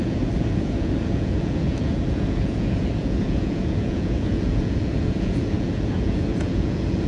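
Steady cabin noise of an Airbus A320 on approach, heard inside the cabin by the wing: a constant low rumble of the jet engines and airflow.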